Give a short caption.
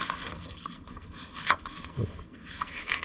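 Glossy magazine pages being handled and turned: paper sliding and rustling as the pages are separated.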